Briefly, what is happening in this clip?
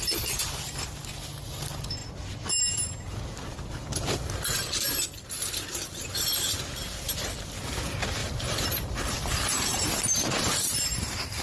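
Loose metal hand tools and parts clinking and jangling as they are handled and set down.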